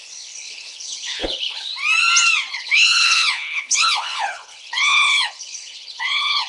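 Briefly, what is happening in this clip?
A monkey calling.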